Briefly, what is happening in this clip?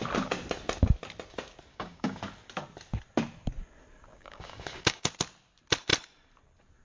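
Paintball markers firing in short strings of sharp pops.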